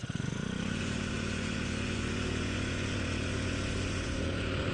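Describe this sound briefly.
Small 49cc engine of a homemade moped under way.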